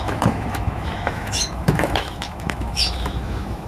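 Footsteps on a debris-strewn floor: scattered crunches and light knocks of broken plaster, board and glass shifting underfoot, with a few faint, brief high chirps.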